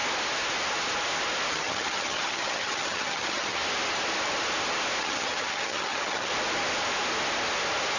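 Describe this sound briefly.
Twin jet engines of an F/A-18 run at full power on a carrier catapult, launching off the deck. The roar is so loud that it fills the recording as an even, hiss-like noise that does not change.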